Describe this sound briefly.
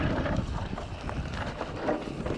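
Specialized Enduro Expert EVO mountain bike descending a dirt trail at speed: wind buffeting the microphone over the rumble of tyres on dirt, with frequent rattles and knocks as the bike goes over bumps.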